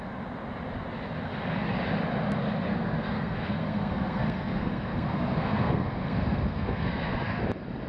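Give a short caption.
Two DB class 294 diesel-hydraulic locomotives hauling a 14-wagon ballast train across a steel girder bridge: the locomotives' diesel engines drone steadily together with the wagons' wheels rolling.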